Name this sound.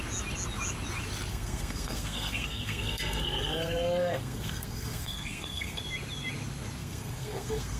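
insect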